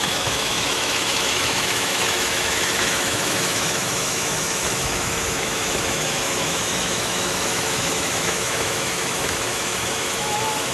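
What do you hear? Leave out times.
Several robot vacuums, iRobot Roombas, a Shark and a Eufy, running together: a steady whir of suction fans and brushes with a steady hum.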